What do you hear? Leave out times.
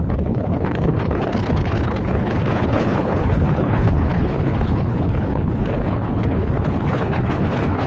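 Wind buffeting the microphone over the steady rush of muddy floodwater flowing across the ground.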